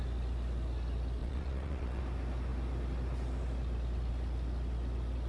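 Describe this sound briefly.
Borewell drilling rig's engine running steadily under load: a loud, even drone with a deep hum.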